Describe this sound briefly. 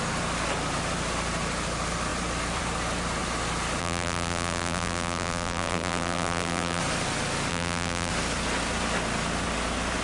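Esteban multi-purpose chopper-shredder running loud and steady, a low hum with a fainter higher whine, as it shreds the material being fed into it.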